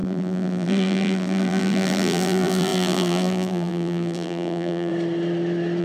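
Hyundai Excel rally car's engine held at high revs on a gravel stage, with a steady hiss of tyres and gravel underneath. The engine note drops slightly about two and a half seconds in and then holds steady.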